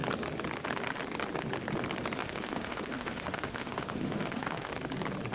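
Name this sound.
rain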